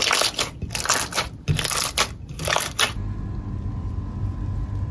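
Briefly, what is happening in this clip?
Hands squishing and pressing glittery slime in a glass bowl, making a run of irregular crunchy, crackly squelches.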